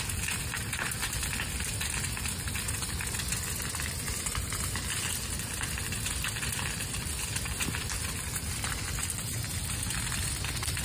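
Bonfire of branches and dry brush burning, with steady crackling and frequent sharp pops over a low rush of flame.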